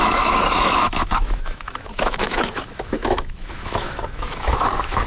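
Mora hand ice auger cranked through thin first ice: the steel blades shave and crunch the ice in a steady grinding scrape, full of sharp crackles, easing off near the end.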